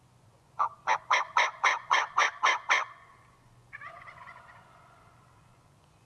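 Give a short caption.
Wild turkey yelping.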